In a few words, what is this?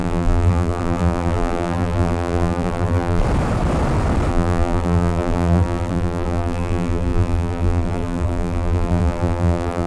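motorcycle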